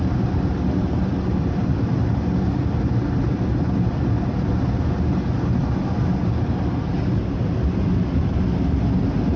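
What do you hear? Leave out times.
Automatic tunnel car wash machinery running, heard from inside the car's cabin.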